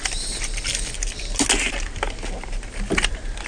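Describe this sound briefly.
Fishing tackle rattled and knocked about in a plastic tackle box: scattered sharp clicks and knocks, about four of them, over a low steady rumble.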